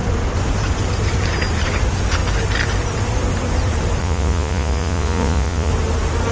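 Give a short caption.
Honeybees buzzing around an open hive: a faint, steady hum that wavers in pitch.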